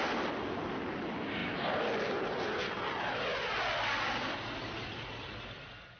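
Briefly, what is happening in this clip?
Aircraft flying low overhead in several passes.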